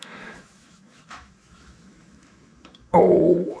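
A quiet stretch with faint handling sounds as the three-jaw lathe chuck is turned by hand, then, about three seconds in, a man's low drawn-out hum or murmur.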